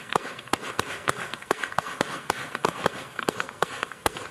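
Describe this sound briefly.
A 200-shot consumer fireworks compound cake firing fan-shaped volleys of comets.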